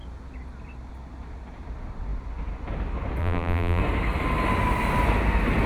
Birdsong sound, Cicadas sound, Traffic Sound, Trains traveling through